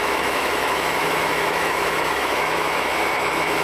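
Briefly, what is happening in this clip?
Small gasoline engine of a homemade bandsaw mill running steadily while the band blade saws through a log, with a constant high whine over the engine.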